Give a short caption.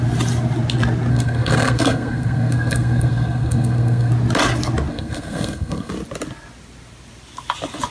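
Razor blade slicing along the packing-tape seam of a cardboard box, with scattered scrapes and sharp clicks.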